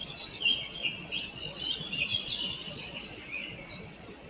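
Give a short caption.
Small birds chirping and singing on and off in the surrounding forest, picked up by the nest-camera microphone, with a few faint clicks.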